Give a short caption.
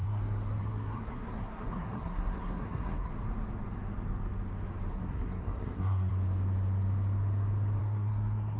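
Mercedes-Benz Brabus CLS heard from inside the cabin while cruising: steady tyre and road noise with a low engine hum that swells and eases several times.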